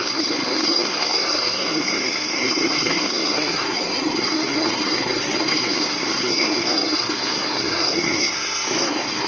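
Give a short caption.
Corded hammer drill boring holes into a concrete floor slab: a steady, loud motor whine with a grinding rumble under it.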